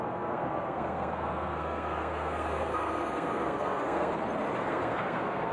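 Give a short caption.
Diesel locomotives of a loaded cattle train approaching, engines running with a steady, loud noise.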